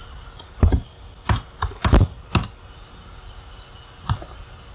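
Keystrokes on a MacBook Pro laptop keyboard while a terminal command is typed: about eight sharp, separate key clicks at an irregular pace, with a pause of over a second before the last two.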